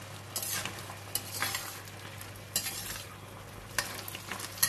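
A slotted metal spatula stirring and scraping chicken and vegetables around a stainless steel wok in strokes about once a second, with a few sharp clinks of metal on metal. The food sizzles in the sauce between strokes.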